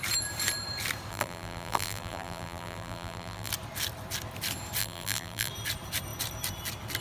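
A wooden scaling board scraped quickly along a catla carp's flank in repeated short strokes, rasping the scales off, over a steady low hum.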